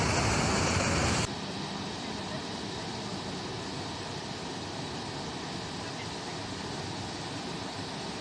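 Floodwater cascading down the benches of an open-pit coal mine, a steady rushing noise. It is loud at first, then drops suddenly about one and a half seconds in to a quieter, even rush.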